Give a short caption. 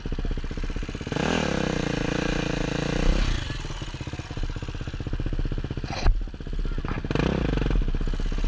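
Dirt bike engine ridden on a dirt track, the revs rising and falling several times as the rider opens and closes the throttle, with wind on the microphone and rattling from the bike.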